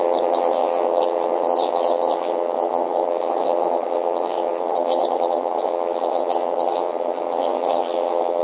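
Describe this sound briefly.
Birds chirping in quick runs of short, high notes over a steady low rushing background from the outdoor nest-cam microphone.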